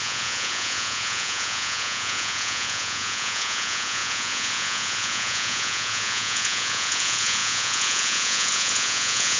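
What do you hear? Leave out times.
N-gauge model train running along the track, a steady rolling hiss of wheels and motor.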